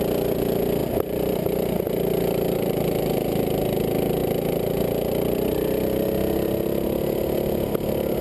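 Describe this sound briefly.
Rental go-kart's small engine running continuously under throttle, close to the microphone, its pitch rising and falling as the kart speeds up and slows.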